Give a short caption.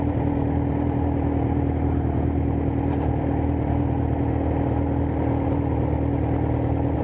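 Motorcycle engine running at a steady speed.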